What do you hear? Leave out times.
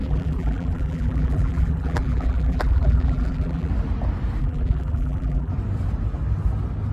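Outdoor ambience: a steady low rumble.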